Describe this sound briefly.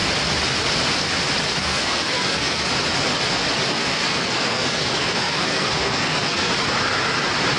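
Steady rush of water pouring down water-park slides and splashing into the runouts, an unbroken hiss.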